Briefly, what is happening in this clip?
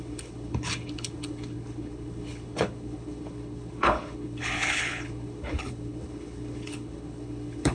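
Scattered sharp knocks and clicks of dough rounds being set down on a parchment-lined metal baking tray, with the tray knocking against the stone countertop now and then.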